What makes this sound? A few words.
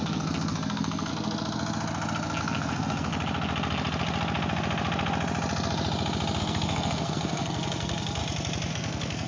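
hand tractor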